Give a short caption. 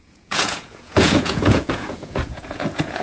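Tissue paper rustling and crinkling as a sneaker is handled in its shoebox.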